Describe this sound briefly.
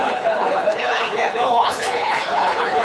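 Several people talking and calling out over one another close to the microphone: crowd chatter with no single clear voice.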